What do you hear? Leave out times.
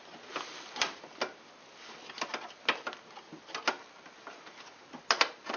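Irregular clicks, taps and clinks of a hand tool, nuts and cable hardware being handled against a MIG welder's sheet-metal case, some coming in quick little clusters.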